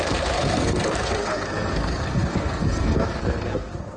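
Skoda TDI diesel engine running at idle with the bonnet open, with a steady clatter of short knocks. It has just been brought back to life with jump leads.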